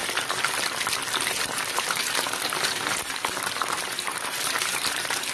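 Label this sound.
frying chicken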